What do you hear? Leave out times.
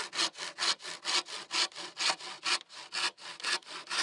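Frame saw cutting through a green bamboo pole in rapid, even back-and-forth strokes.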